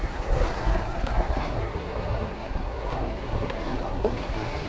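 Water rushing along the hulls of a Tornado catamaran under sail, with wind rumbling on the microphone.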